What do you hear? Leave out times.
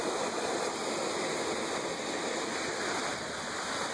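Muddy floodwater rushing down a slope in a steady torrent, a loud continuous rush of water.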